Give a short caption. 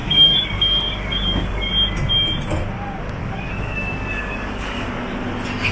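KTM Class 92 electric multiple unit running, with a steady low rumble throughout.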